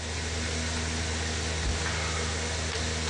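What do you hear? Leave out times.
A steady background hum.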